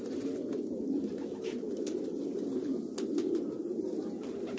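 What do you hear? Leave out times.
A flock of domestic pigeons cooing steadily, many birds' coos overlapping into one continuous low sound.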